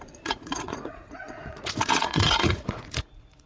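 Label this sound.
chain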